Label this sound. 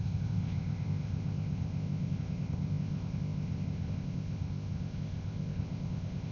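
car engine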